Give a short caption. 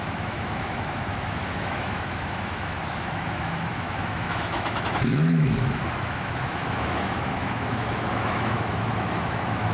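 Steady road-traffic noise with a low engine hum underneath.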